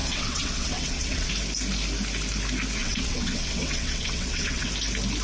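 Pork, onion and squash cubes sizzling in a frying pan: a soft steady hiss with scattered small crackles.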